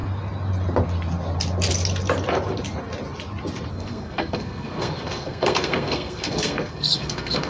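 Irregular knocks and scrapes as a dog scrambles against a wooden fence and plastic patio chairs, claws scrabbling and her tie-out cable rattling, with a cluster of them near the end.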